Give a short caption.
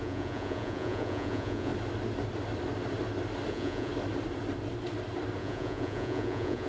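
Konstal 13N tram, a Tatra T1-type car, heard from inside the passenger car as it pulls away: the electric traction drive whines, rising steadily in pitch as the car gathers speed.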